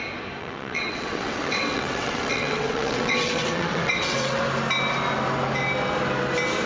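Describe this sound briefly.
Amtrak passenger train pulling into a station.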